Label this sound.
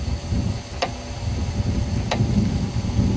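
click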